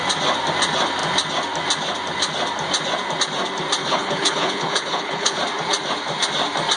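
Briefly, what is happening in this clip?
Old 'desi' stationary diesel engine of the Ruston Hornsby type, with its big flywheel, running steadily with an even beat of clicks.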